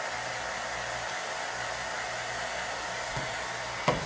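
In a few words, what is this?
hair dryer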